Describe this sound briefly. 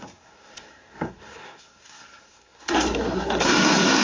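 Twist drill in a drilling machine boring into a cast iron casting: motor running with the rough noise of the bit cutting.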